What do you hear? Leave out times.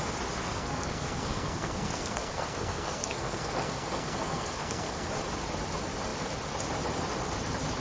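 Steady rain falling, an even dense patter.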